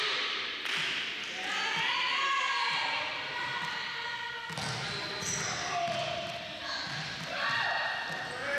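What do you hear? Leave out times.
A small ball bouncing repeatedly off a hard sports-hall floor and being caught, while people talk in the background.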